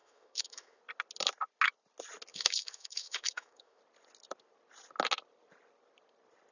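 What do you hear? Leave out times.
Close handling noises as a fountain pen is unscrewed and a glass ink bottle is picked up and handled to ink it: small clicks, knocks and scraping.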